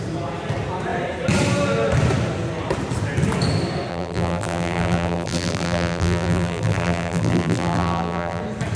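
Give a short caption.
Volleyballs being struck and passed, with irregular sharp slaps of hands on the ball and the ball bouncing on the sports-hall floor, echoing in the large hall. Players' voices call and chatter throughout.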